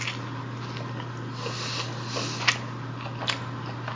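A person chewing a fried chicken tender with the mouth closed, with a few soft mouth clicks, over a steady low hum.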